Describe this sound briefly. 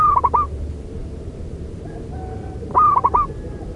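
Local perkutut (zebra dove) kept as a decoy bird, cooing.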